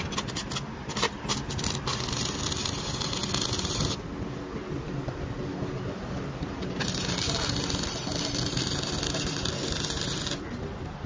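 Workshop tool noise: a quick run of clicks and knocks, then two bursts of loud, even hissing of a few seconds each that start and stop abruptly, over a low hum.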